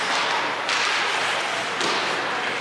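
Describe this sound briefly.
Ice hockey play in a rink.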